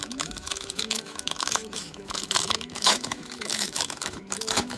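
Foil wrapper of a Panini Contenders football card pack crinkling and tearing as it is ripped open by hand: a continuous run of crackles, loudest about three seconds in.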